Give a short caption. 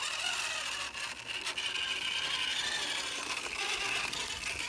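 RC rock crawler's small electric motor and gear train whining as it crawls over granite rock, the pitch wavering with the throttle.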